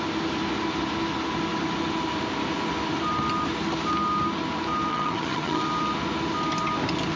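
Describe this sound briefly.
Hyundai tracked excavator's diesel engine running steadily under work.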